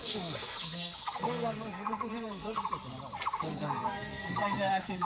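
Indistinct voices of people talking, with short bird chirps now and then.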